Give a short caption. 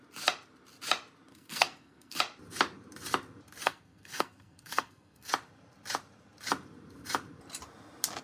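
Kitchen knife chopping long green onions on a cutting board.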